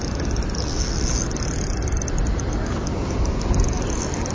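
Spinning reel being cranked as a hooked small bass is reeled in. Fine ticks from the reel come in runs from about two seconds in, over a steady low rumble and hiss.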